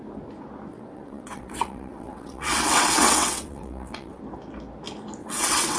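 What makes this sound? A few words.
noodle slurping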